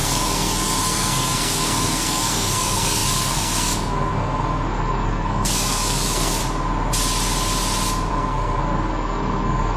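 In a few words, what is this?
spray gun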